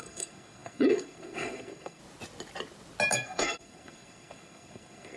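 Close-up chewing of a mouthful of food, with a short loud mouth sound about a second in. A few sharp clinks of metal cutlery against a plate follow about three seconds in.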